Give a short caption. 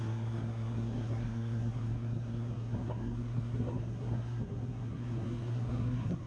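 Motorboat engine revving up as the boat gets underway.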